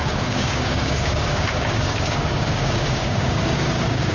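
Steady low rumble of street traffic with wind buffeting the microphone, and a few faint clicks.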